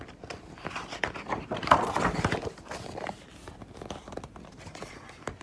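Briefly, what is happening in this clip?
Pages of a picture book being turned and handled.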